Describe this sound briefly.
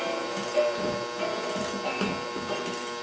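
Antique Ogee clock being wound by hand with a key: the click ratchet clicking in short runs while the movement ticks, over a steady hum.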